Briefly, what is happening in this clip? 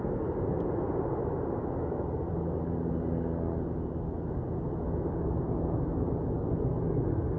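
Boeing 747-8 freighter's four GEnx turbofans at climb power as the jet flies away: a steady rumble.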